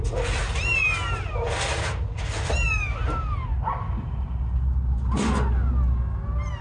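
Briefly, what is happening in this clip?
Young kittens mewing over and over, thin high calls that rise and fall, often several close together or overlapping.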